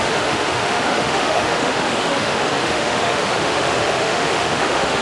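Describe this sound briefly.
Water of a large decorative fountain cascading down artificial rockwork: a steady, unbroken rush and splash.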